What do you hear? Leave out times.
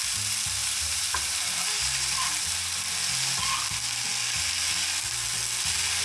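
Fresh chopped spinach hitting hot oil in a frying pan.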